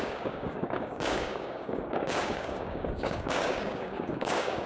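Fireworks going off, with the bangs of aerial shells bursting about once a second and a constant crackle of smaller firecrackers between them.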